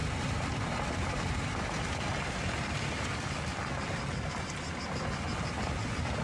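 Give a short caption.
Steady rushing wind and motor noise from an FPV drone flying fast and low, recorded by the GoPro on board.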